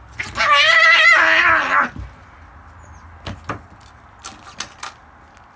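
Domestic cat giving one loud, wavering yowl over a freshly caught gopher, a noise its owner has never heard from it over a catch. It is followed by a few light knocks as it pins the gopher against the door threshold.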